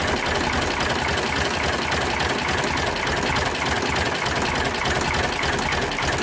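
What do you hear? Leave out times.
Ford 3000 tractor engine idling steadily.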